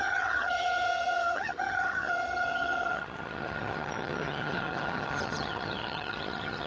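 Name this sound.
rooster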